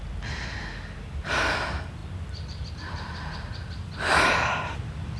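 A distressed man's heavy, gasping breaths: two loud breaths about one and four seconds in, with softer breaths between.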